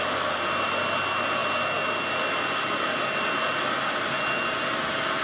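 RevAir reverse-air hair dryer running steadily on speed setting 6: a loud, even rush of suction air with a high steady whine.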